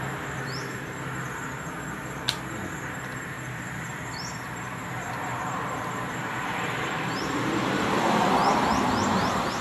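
A vehicle passing, its noise swelling in the second half and then fading, over steady background noise. A single sharp click about two seconds in, and a few short high chirps.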